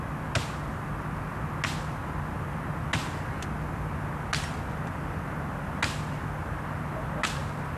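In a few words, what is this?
crack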